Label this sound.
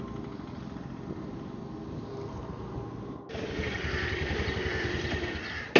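street traffic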